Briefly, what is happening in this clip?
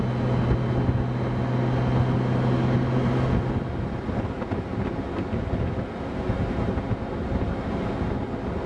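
Honda Gold Wing motorcycle riding at highway speed: steady wind rush on the microphone over the engine's low hum.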